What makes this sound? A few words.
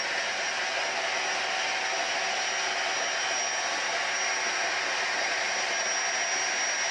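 air pump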